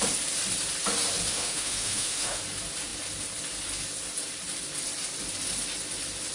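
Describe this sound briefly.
Green beans and onion sizzling as they fry in oil in a pan, with a utensil knocking and scraping against the pan now and then as they are stirred.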